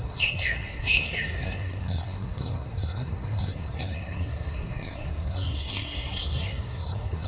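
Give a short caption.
An insect chirping in a steady, evenly pulsed high tone, with birds chirping over it and a low rumble underneath.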